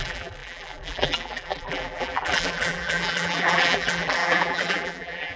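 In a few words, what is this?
clicks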